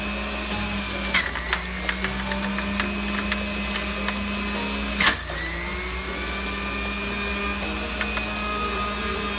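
Breville centrifugal juicer's motor running with a steady whine while it grinds beets. Twice there is a sharp knock, and each time the motor's pitch dips and then climbs back up as it takes the load of the beet.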